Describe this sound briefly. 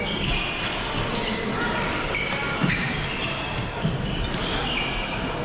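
Badminton doubles rally: shoes squeaking on the court floor again and again, with sharp pops of rackets striking the shuttlecock, over the chatter of a busy hall.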